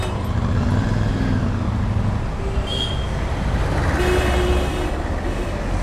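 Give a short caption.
Street traffic noise.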